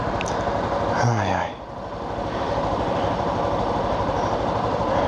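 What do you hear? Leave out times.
Yamaha Factor 150's single-cylinder four-stroke engine running at low speed, mixed with wind rush on a helmet camera.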